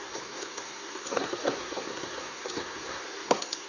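A few small, separate clicks and taps of metal air-rifle parts being handled and fitted by hand, with a faint steady hum underneath.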